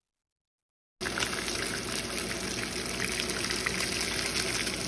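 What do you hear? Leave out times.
Croaker fish pieces frying in hot oil in a pan: a steady sizzle with small crackles.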